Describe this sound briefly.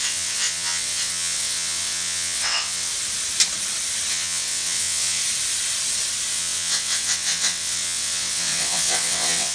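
Flank steak and onions sizzling steadily in a hot wok as they are stir-fried, with a metal wok spatula clinking and scraping against the pan.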